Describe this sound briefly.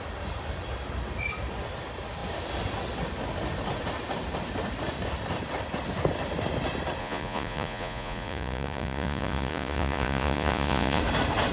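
Freight cars of a long manifest train rolling past: a continuous rumble with the clickety-clack of steel wheels over the rails.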